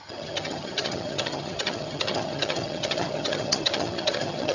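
Electric home sewing machine running steadily, its needle stitching through the layers of a nylon hammock's tie-out tab, with a light, evenly repeating ticking. It starts up about a third of a second in.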